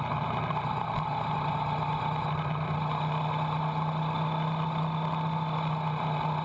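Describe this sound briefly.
Motorcycle engine running at steady revs, heard from a camera mounted on the bike, over a haze of wind and road noise.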